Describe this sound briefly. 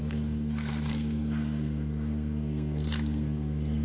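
Hands rinsing small plantlets in a basin of water to wash agar off the roots, making a few faint splashes and squelches over a steady low hum.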